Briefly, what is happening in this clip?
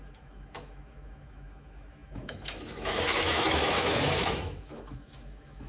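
Knitting machine carriage pushed across the metal needle bed to knit a row.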